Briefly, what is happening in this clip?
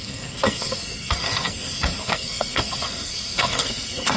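Repeated sharp knocks of a tool striking wood.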